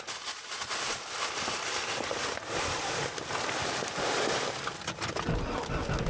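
Wind with snow or sleet pattering against a vehicle's windshield and body, a noisy rush full of small sharp ticks that grows louder. About five and a half seconds in, a low steady hum joins it.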